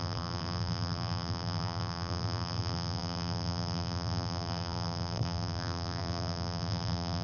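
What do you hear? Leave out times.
Crickets and other insects chirring steadily in one even high note.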